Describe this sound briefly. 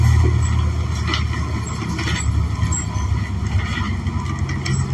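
Interior of a New Flyer XN40 city bus under way.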